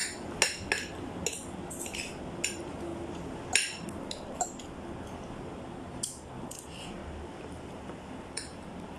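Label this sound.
cutlery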